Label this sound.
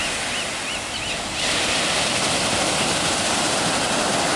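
surf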